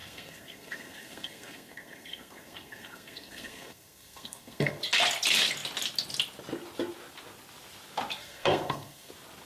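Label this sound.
water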